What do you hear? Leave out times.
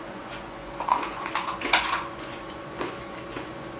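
Salted peanuts crunching between the teeth while being chewed with the mouth closed.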